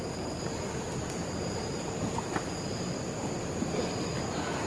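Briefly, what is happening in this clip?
Steady high-pitched insect drone of two thin, unchanging tones over a faint background hiss, with a few soft ticks.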